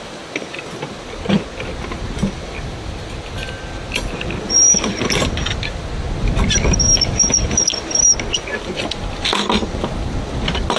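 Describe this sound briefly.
Steel rebar and wire ties clinking and knocking against each other and the wooden form as a rebar grid is laid out.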